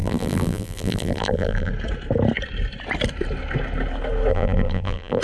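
Wind and sea noise in the open air, then, from about one and a half seconds in, the muffled sound of water heard underwater: bubbling and gurgling with scattered sharp clicks over a low steady hum.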